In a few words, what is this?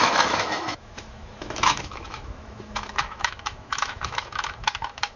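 toy car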